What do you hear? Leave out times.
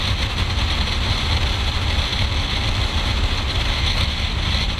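KTM Duke 390 motorcycle on the move: steady, heavy wind noise on the camera microphone with the engine running underneath.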